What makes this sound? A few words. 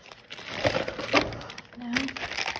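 plastic bag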